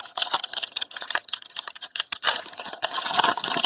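A foil hockey-card pack wrapper crinkling as it is torn open, a continuous run of small crackles and rustles.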